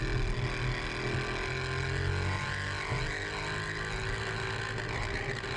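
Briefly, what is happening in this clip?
Car engine pulling hard under acceleration, with steady wind and road noise as the car speeds along a snowy track.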